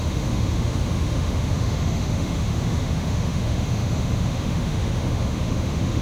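Bus diesel engines running in a steady low rumble, with an even noise haze over it.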